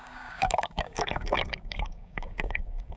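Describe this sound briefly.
Lake water sloshing and splashing against a GoPro camera's waterproof housing at the surface.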